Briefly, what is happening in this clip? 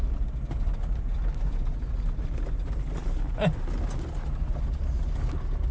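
Jeep Wrangler rolling slowly over a gravel road, a steady low rumble of engine and tyres heard from inside the cabin.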